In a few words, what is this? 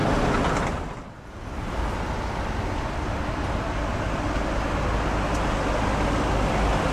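jet airliner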